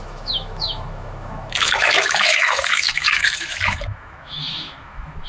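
Water poured from a jug onto bell peppers in a stainless steel bowl, splashing for about two seconds. Short high bird chirps come before and after the pour.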